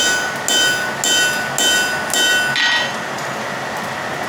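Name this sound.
hammer and anvil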